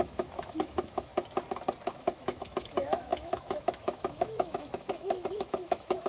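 Rapid, fairly regular clicking, about four or five clicks a second, over a wavering pitched sound.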